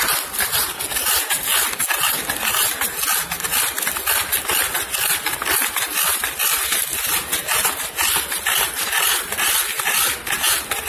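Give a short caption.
A halved coconut being scraped against the serrated iron blade of a floor-standing coconut scraper, grating out the white flesh: a long run of quick, rasping strokes in a steady rhythm.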